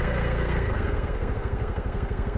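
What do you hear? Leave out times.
Honda CRF300 Rally's single-cylinder engine running: it idles steadily while stopped.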